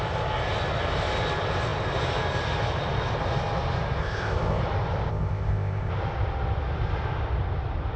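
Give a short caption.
Boeing 777-281ER's Pratt & Whitney PW4090 turbofans spooling up to takeoff power.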